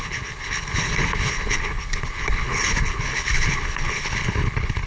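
Low rumbling wind and handling noise on a body-worn camera's microphone as the wearer moves about, with a few short sharp clicks scattered through.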